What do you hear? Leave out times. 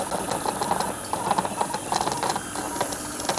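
Airbrush hissing steadily with compressed air while the CNC machine's stepper motors whir and tick, including the stepper that drives the airbrush needle back and forth with constant direction changes to meter the paint.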